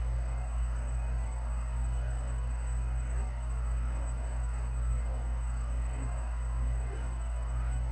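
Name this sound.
hum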